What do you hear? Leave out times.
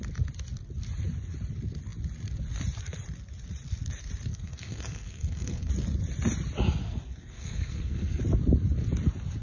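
Hands digging in loose soil and pulling up a winter radish: crackly rustling of its stiff leaves, which sound almost like plastic, with scraping of dirt and irregular low thumps.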